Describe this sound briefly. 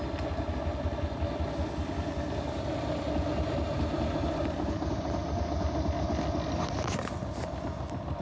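Grundig front-loading washing machine in a short interim spin, the drum turning with an unbalanced load of towels.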